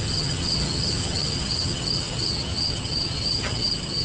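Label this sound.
cricket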